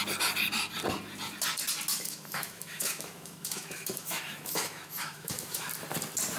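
Pug puppy panting as it moves about, with scattered light clicks and scuffs of its feet on a laminate floor.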